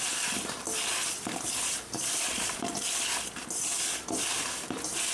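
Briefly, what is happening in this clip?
Raw banana slices being tossed by hand with spice powder in a stainless steel bowl.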